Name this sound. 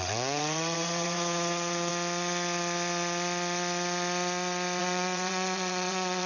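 chainsaw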